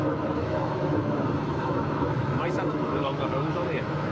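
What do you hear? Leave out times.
Drain jetter's engine running steadily while its high-pressure hose works in the sewer pipe, with water running through the manhole channel.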